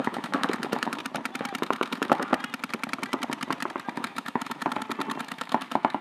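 Paintball markers firing rapid, continuous strings of shots, many sharp pops a second from more than one gun at once.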